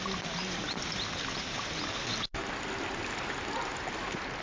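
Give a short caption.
Steady rain falling.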